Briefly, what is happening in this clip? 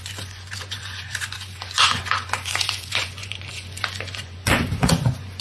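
A thin plastic cup crinkling and tearing as it is peeled off a frozen ice pop, in scattered sharp crackles.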